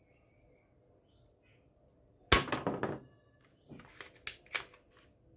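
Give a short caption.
Spring-loaded plastic toy dart pistol being cocked and fired.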